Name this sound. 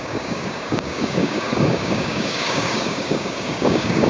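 jet engine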